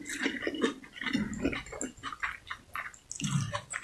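A person chewing a mouthful of fish curry and rice with the mouth close to the microphone: faint, irregular smacks and clicks.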